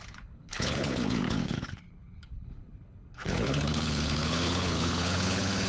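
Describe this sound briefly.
Two-stroke Poulan Predator chainsaw: a few short bursts.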